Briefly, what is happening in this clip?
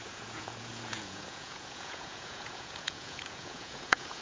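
Flat evaporator pan of maple sap boiling hard over a wood fire: a steady bubbling hiss with scattered sharp pops and crackles.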